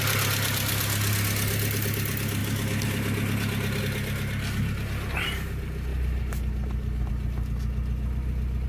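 A 1987 Saab 900 SPG's 16-valve turbocharged four-cylinder engine running at idle on its first start after a full rebuild. About five and a half seconds in, the idle drops to a lower, steadier pitch.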